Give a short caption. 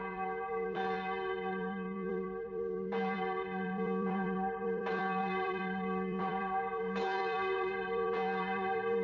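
Church bells ringing.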